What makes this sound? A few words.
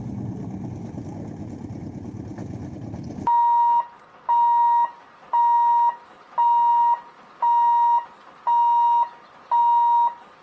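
train horn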